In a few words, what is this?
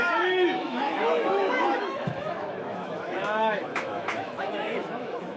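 shouting voices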